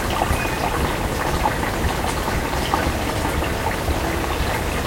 forest birds
I took this recording at Peel Forest, New Zealand with birds singing in the background next to a 'babbling brook'.